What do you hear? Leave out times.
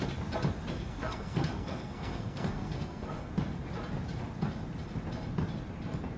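Steam-hauled goods train moving slowly: a steady run of clicks and clanks from the wagon wheels and couplings, with steam hissing.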